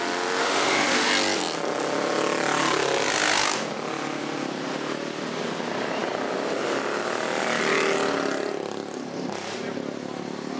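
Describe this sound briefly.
Classic racing motorcycles passing one after another, with engine noise from the circuit in between. Each pass swells up loudly and fades away.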